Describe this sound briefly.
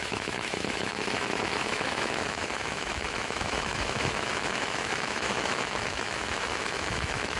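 Heavy rain falling steadily: a dense patter of individual drops over an even hiss.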